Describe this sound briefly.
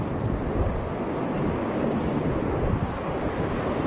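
Whitewater rapids rushing and splashing steadily around a wooden river dory as it is rowed through them, with wind buffeting the microphone.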